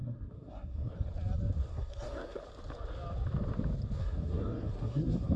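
Wind buffeting the microphone in gusts, with dry grass brushing as someone walks through a field.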